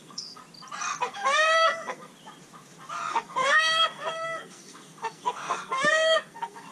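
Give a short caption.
Chicken cackling over and over.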